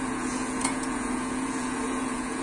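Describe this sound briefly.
Steady hum of a 144 MHz power amplifier's cooling fans and power supply while it transmits at about 400 W.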